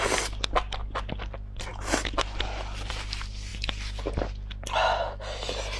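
Close-miked eating of spicy enoki mushrooms: slurping strands in and chewing, with many small crunchy, wet mouth clicks. There is a longer wet noise about four and a half seconds in.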